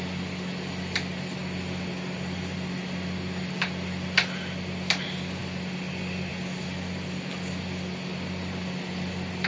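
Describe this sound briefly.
A steady low hum with a slight slow pulse, with several short, light taps and clicks from hands handling food on the tabletop.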